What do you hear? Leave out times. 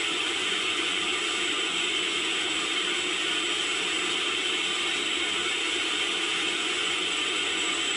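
Milwaukee M18 compact cordless hand vacuum running flat out on an M18 5.0Ah battery, its motor giving a loud, steady high whine over a rush of air. The intake is choked with a thin sleeve and a wet tissue, so the motor is running under load.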